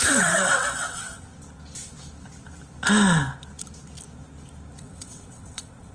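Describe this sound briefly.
A man laughing breathily without words, in two bursts.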